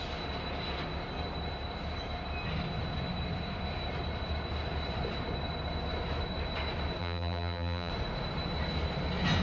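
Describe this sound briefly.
Freight train of covered hopper cars rolling past, shoved by Norfolk Southern diesel locomotives.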